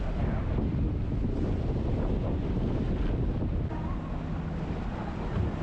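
Wind buffeting the microphone and water rushing past the hull of a boat running at speed, churning up its wake, with a faint engine drone underneath. The sound drops a little about three and a half seconds in.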